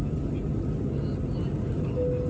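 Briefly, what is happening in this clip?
Airbus A320-200 jet engines at takeoff thrust, heard inside the cabin: a loud, steady rumble with a thin high whine above it through the takeoff roll, lift-off and climb.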